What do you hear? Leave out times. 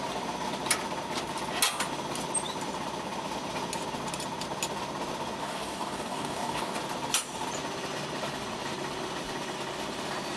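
Automatic hallabong-bread baking machine running with a steady mechanical hum as its chain of cast-iron molds advances. Irregular sharp metallic clicks and clanks come from the moving molds and the metal pick lifting the baked cakes out.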